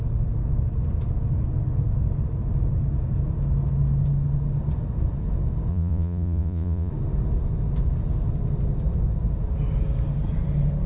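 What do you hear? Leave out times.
Avanti West Coast train heard from inside the carriage as it pulls away from the station: a steady low rumble.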